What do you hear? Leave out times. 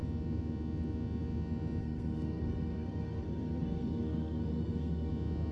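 Steady drone of a Boeing 737-800's CFM56-7B turbofan at climb power, heard from inside the cabin next to the number one engine: a low rumble with many steady whining tones held level throughout.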